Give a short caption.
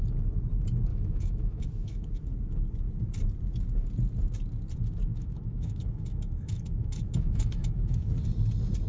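Car road noise heard from inside the cabin while driving: a steady low rumble of tyres and engine.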